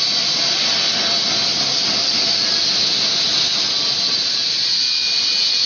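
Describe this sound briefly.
Steady hiss, an even, unchanging noise that holds through the whole stretch.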